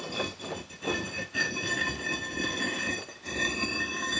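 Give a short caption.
A long silicon carbide heating element grinding and scraping against the furnace's refractory as it is drawn out of its hole, with a steady high squeal ringing over the rasp. It comes in two long pulls.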